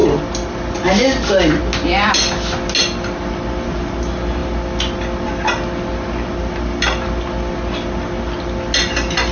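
Forks and knives clinking and scraping on dinner plates as people eat, in scattered separate clinks, over a steady low hum.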